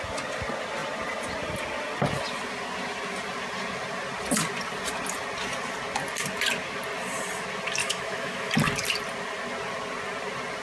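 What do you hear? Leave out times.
Young alligator splashing in shallow water as it seizes a mouse and rolls with it: scattered sharp splashes and knocks.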